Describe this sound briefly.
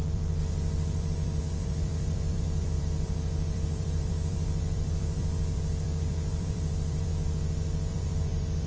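A steady low hum with several even overtones, unchanging in pitch and loudness.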